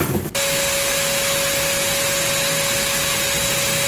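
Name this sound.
shop vacuum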